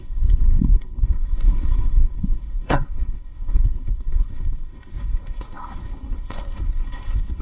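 Wind buffeting the camera microphone as a loud, uneven low rumble, with a single sharp click about three seconds in. Faint voices come in toward the end.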